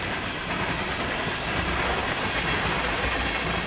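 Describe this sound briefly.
Ethanol tank cars of a freight train rolling past, their steel wheels running on the rails.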